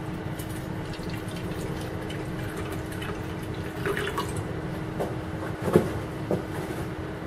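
Water poured into an enamel kidney dish: a faint trickle, then a few drips after the pour stops, the loudest about six seconds in.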